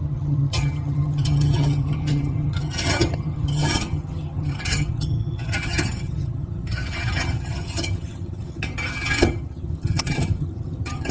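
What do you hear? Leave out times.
Scissors snipping through radish leaves and stems.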